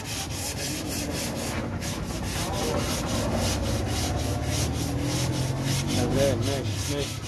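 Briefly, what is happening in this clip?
Sandpaper rubbed by hand over body filler on a steel car door, dry sanding in quick, even back-and-forth strokes to flatten the filler before paint.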